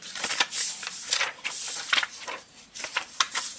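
Hands handling subwoofer recone parts and voice-coil gap shims: a run of irregular small clicks and short rustles.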